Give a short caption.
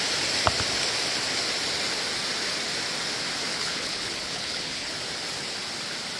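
A rocky stream rushing over boulders and small cascades.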